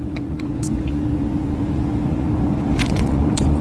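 A steady low hum with a low rumble under it, and a few small clicks, the two sharpest about three seconds in.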